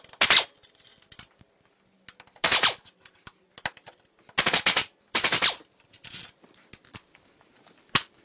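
Power impact wrench hammering in several short rattling bursts, each a third to half a second long, as it breaks loose and spins out the subframe bolts on a BMW E46 M3. A single sharp click comes near the end.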